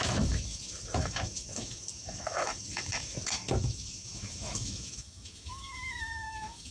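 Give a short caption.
Scattered knocks and clicks.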